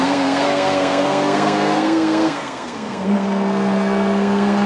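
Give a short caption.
Toyota JZX drift car's engine heard from inside the cabin, its revs climbing in gear.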